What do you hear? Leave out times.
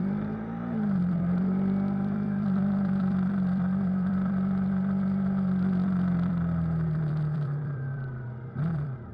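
Yamaha YZF-R3's 321 cc parallel-twin engine under way, pulling up through the gears with a pitch drop at each upshift, holding steady.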